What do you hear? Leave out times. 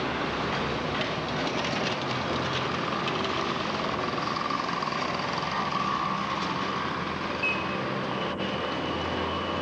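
Street traffic close by: a lorry and a minivan drive past, their engines and tyres making a steady, loud din.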